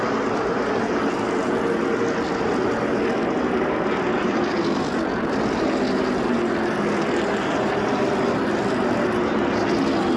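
Several NASCAR Cup stock cars' V8 engines running together in a loud, steady drone, their pitch shifting slowly.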